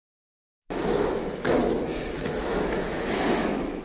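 Inline skate wheels rolling on a skatepark halfpipe, a steady rolling rumble with one sharp knock about one and a half seconds in. The sound starts only after about a second of silence.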